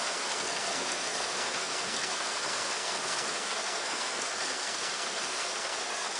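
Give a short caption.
Combine harvester running steadily: a dense, even mechanical clatter with a faint steady hum underneath.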